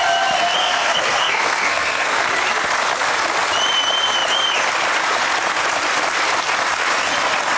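Studio audience applauding steadily, with a couple of shrill whistles over it in the first half.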